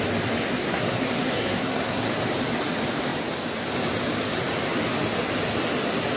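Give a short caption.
Fast, shallow stream rushing steadily through riffles.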